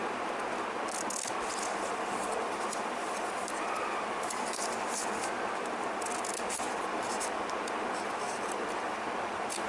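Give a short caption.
Scissors snipping through a strip of stacked paper layers.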